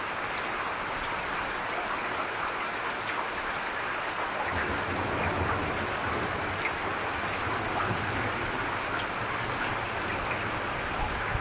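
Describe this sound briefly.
Heavy rain falling steadily.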